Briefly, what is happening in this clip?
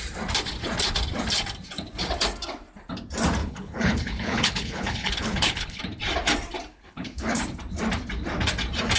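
Automatic rebar stirrup bending machine running.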